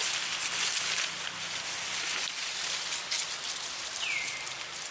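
Rustling and crackling of dry leaf litter with scattered sharp clicks as macaques move over the forest floor. A single short high call falling in pitch comes near the end.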